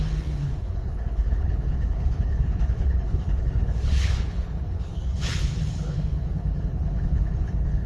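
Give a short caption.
GE ES40DC diesel locomotive's GEVO-12 V12 engine idling steadily, a low, even idle.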